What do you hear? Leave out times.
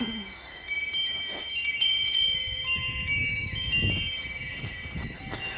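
Chimes ringing.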